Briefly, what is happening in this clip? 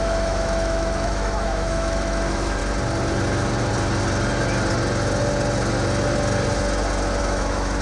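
John Deere X585 garden tractor engine running steadily as the tractor drives and plows, its low note swelling and easing a few times, with a thin steady whine over it.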